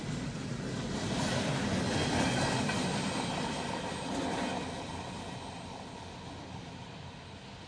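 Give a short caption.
Freight train of tank cars and hopper cars rolling past, a steady rumble with the clatter of wheels on the rails.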